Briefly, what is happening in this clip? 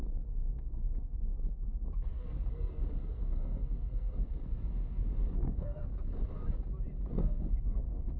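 Car cabin noise while driving on an unpaved, rutted dirt road: a steady low rumble of engine and tyres with frequent knocks and rattles from the suspension and body as the car goes over the bumps and potholes.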